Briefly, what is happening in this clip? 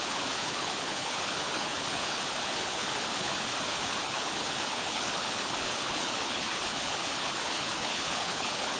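The Potomac River's Great Falls at high water: whitewater cascading over and through a rocky chute, a loud, steady rush.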